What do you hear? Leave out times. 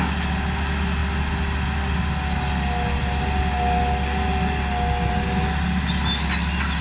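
Hitachi EX120 hydraulic excavator working, its diesel engine running steadily under load with a wavering whine over it. Occasional sharp knocks cut through.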